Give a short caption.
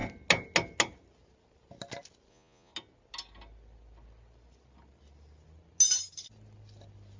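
Metal clinks of a wrench working the front brake caliper slide bolts.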